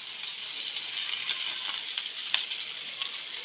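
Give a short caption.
Chicken tikka skewers sizzling in hot oil in a frying pan: a steady frying hiss with scattered crackles, easing off gradually.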